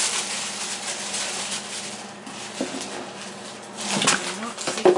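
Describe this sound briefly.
Paper packaging rustling and crinkling as it is handled and opened, with a few light knocks on the table.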